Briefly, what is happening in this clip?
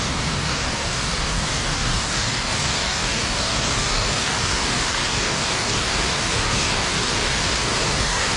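Waterfall rushing.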